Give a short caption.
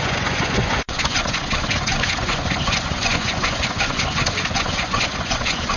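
Vintage Crossley stationary engines running steadily. One runs.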